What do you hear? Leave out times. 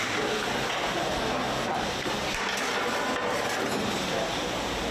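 Scattered clinks and knocks of a glass baking dish and the oven: the oven door is opened and the dish is slid onto the metal oven rack, over a steady background hiss.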